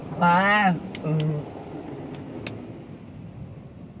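Steady hiss of car-wash water spray on a car, heard from inside the cabin. About half a second in, a person calls out loudly with a rising and falling pitch, followed by a shorter voiced sound and a few sharp clicks.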